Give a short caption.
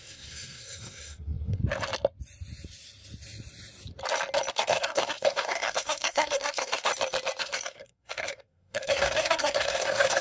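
Aerosol spray can with a straw nozzle hissing in four bursts.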